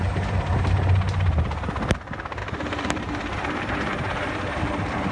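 Sikorsky S-58ET cargo helicopter hovering with a sling load, its rotor and engine running steadily. A sharp click about two seconds in, after which the sound is a little quieter.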